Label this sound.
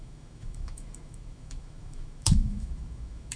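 plastic bottle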